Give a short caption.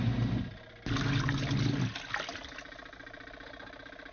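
Kuppet portable washing machine running its wash cycle, a steady motor hum with the water and clothes churning in the tub.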